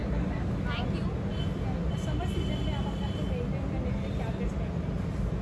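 Loud, steady low rumble of street noise, with faint voices above it. A thin high tone sounds about one and a half seconds in and lasts a second or so.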